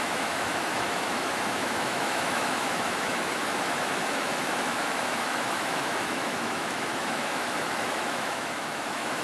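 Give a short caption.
Heavy rain pouring steadily onto roofs: a dense, even hiss that barely changes.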